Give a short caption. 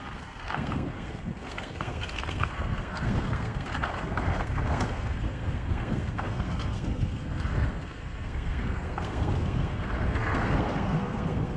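Wind buffeting the camera microphone, with mountain bike tyres rumbling over a dirt singletrack on a downhill run.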